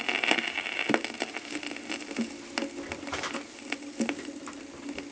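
Turntable stylus running in the lead-in groove of a red flexi-disc (sonosheet): surface hiss with many scattered crackles and pops, starting abruptly as the stylus meets the disc.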